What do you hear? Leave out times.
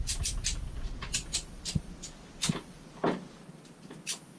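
Ratchet strap being cranked to pull a kart body tight onto the kart frame, its pawl clicking in short irregular runs.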